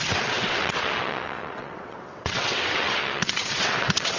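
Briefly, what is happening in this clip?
A competitor's gun firing a rapid string of shots, each trailing a long echo.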